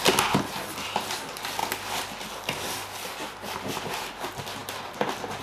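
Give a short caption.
A cardboard parcel being cut and torn open by hand: scraping, tearing and rustling of cardboard and packing, with scattered clicks and knocks.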